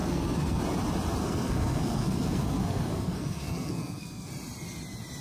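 F-35B jet engine running as the fighter hovers and lands vertically, a steady rushing roar. About three seconds in the roar eases off, and faint high whines fall slowly in pitch as the engine throttles back after touchdown.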